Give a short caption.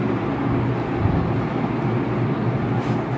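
Steady low background hum with no pauses.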